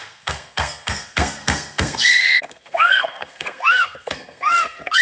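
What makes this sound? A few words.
thunks and squeals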